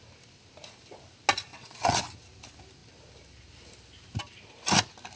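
Hand hoe blade scraping and chopping into dry, clumpy soil: a few short crunching scrapes, the longest about two seconds in.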